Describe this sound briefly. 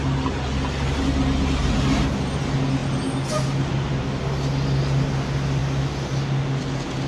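City street traffic noise: a steady low hum under a constant wash of traffic.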